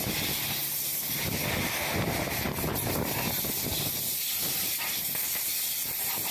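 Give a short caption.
Steady, loud hissing and machine noise from EVA sole injection-moulding machines.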